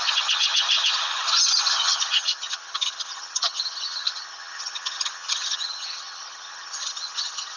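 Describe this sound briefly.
Small songbirds chirping and calling.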